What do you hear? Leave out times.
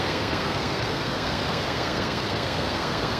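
Steady rush of a waterfall or fast stream.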